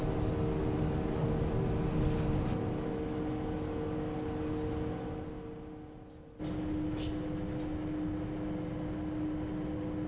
Wearmouth Bridge, Sunderland, UK - Bus journey into Sunderland City Centre
Travelling on a the Number 4 Bus into Sunderland City Centre. Leaving from the Northside of the Rive Wear ending up in John Street, Sunderland.
The original source recording has been processed, looped, layered and manipulated to show a more exciting, alternative way of experiencing the normal mundane way of travel, while still keeping the integrity and authenticity of the first captured recording.